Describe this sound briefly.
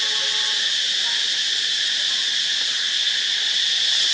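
Steady insect chorus, a continuous high-pitched drone that does not let up.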